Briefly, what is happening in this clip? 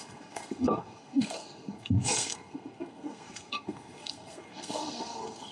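Scattered clinks and knocks of dishes and utensils at a meal.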